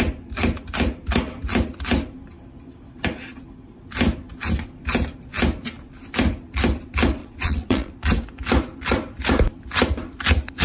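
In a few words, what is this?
knife chopping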